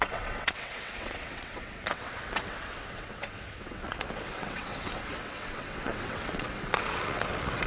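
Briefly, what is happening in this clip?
Ice hockey skates gliding and scraping on rink ice.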